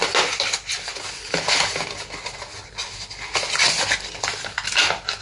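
Hands opening a small cosmetic product package: scattered light clicks and rustles of handled packaging.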